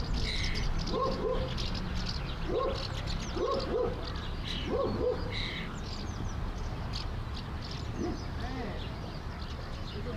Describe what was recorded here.
on the iron brigde at the harbour tower, ambient. (pcm d50)